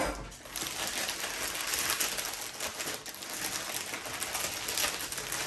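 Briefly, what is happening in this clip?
Clear plastic bag crinkling and rustling steadily as it is pulled and worked off a telescope tube.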